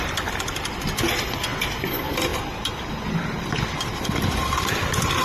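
Freestyle scooter rolling over pavement, with scattered sharp clicks and knocks and a louder knock near the end, during a trick attempt.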